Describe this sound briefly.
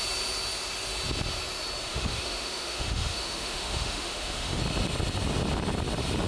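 Electric paddle mixer running steadily as it stirs a bucket of runny cement mortar, a constant motor whine over the churning of the mix.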